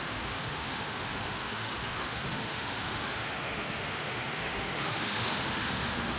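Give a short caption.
Heavy rain pouring steadily on a wet street.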